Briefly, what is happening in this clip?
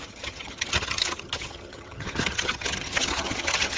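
Large fresh green leaves crinkling and rustling in irregular bursts as they are handled, dropped and spread out on the ground.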